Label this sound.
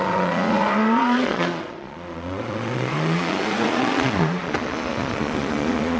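car engine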